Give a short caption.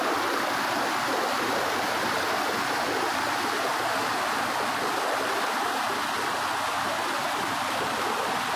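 A hill river, swollen and muddy after overnight rain, rushing steadily over boulders in shallow rapids.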